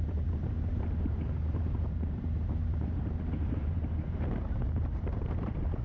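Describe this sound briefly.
Single-engine high-wing light aircraft in cruise flight, heard from inside the cabin: the engine and propeller give a loud, steady drone with a low hum and higher overtones, mixed with the rush of wind past the airframe.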